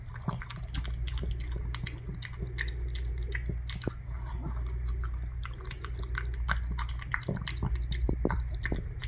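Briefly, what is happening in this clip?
A dog chewing and munching a fruit salad of apple bits in yogurt: faint, irregular crunchy and wet clicks, continuing throughout.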